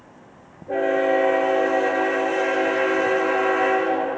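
Diesel locomotive air horn sounding one long blast, several notes at once in a steady chord. It starts abruptly about a second in, holds for about three seconds, then fades near the end.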